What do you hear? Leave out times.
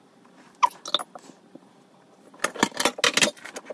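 Painting supplies being moved about on a tabletop: plastic watercolour palettes and a case knocking and clattering.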